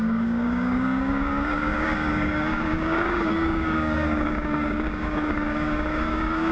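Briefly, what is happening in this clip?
Sport motorcycle engine running steadily at high revs on a race track, heard onboard over wind and road rumble.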